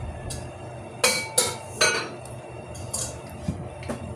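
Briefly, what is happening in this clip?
Kitchenware clinking as food is dished onto a plate.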